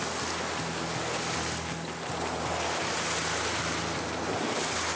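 Wind buffeting the microphone and water rushing along the hull of a sailboat under way, over a low steady hum.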